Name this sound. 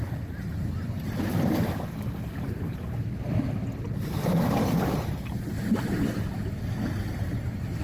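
waves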